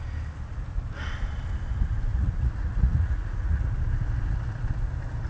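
Wind buffeting the camera microphone outdoors: a steady, uneven low rumble.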